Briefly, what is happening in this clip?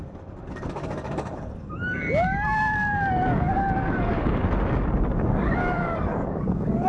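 Steel roller coaster car clattering up its vertical lift.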